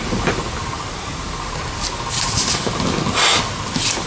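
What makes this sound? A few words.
paper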